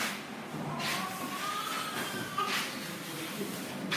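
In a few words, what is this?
room noise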